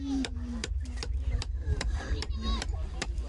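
Quick, regular hammer strikes on metal, about three or four a second, from a blacksmith working a small blade by hand.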